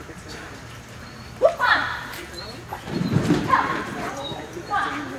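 A dog barking in short, sharp, rising yips while running an agility course, mixed with the handler's shouted cues.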